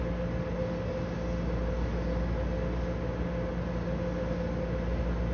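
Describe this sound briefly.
Las Vegas Monorail car humming while it stands at a station: a steady low rumble with a constant mid-pitched whine above it.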